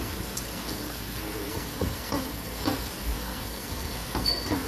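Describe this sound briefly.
Spatula scraping and knocking against the bottom and sides of a metal pot in irregular strokes while stirring ground spices into fried onions in oil.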